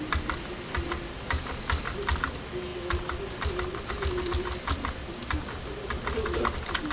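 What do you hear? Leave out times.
Computer keyboard keys tapped repeatedly at an irregular pace, faint.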